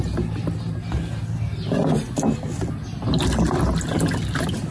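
Water sloshing and splashing in a plastic basin as hands rub and swirl calamansi fruits to wash them, coming in uneven bursts.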